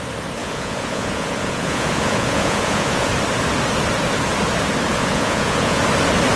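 Steady rushing noise with no distinct tones, growing slowly louder.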